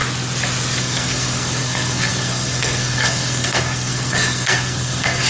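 Chef's knife dicing tomatoes on a plastic chopping board: irregular taps of the blade against the board, the loudest a little under four and a half seconds in, over a steady low hum.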